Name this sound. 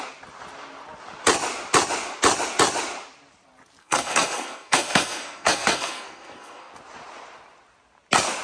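handgun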